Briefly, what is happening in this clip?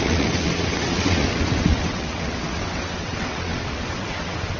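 Hurricane wind and heavy driving rain.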